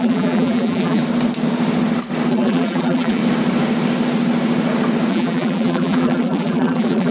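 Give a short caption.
Steady low drone with a hiss over it, dipping briefly a few times.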